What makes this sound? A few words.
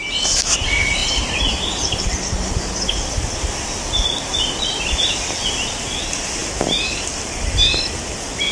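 birds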